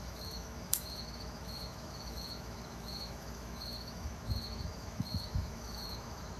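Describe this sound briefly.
Crickets chirping in a steady, evenly spaced rhythm.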